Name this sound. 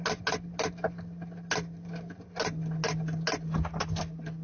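staple gun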